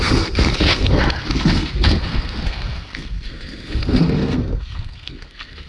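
Spade being driven and levered into hard, dry field soil through crop stubble: a dense run of crunches and scrapes, busiest in the first three seconds, with one more burst about four seconds in.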